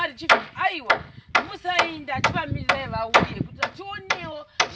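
Steady hammering, about two sharp strikes a second, typical of nailing timbers during roof construction.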